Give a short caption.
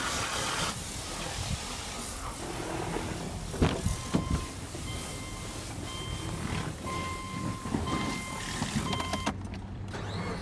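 Subaru Legacy Touring Wagon tuned by STI.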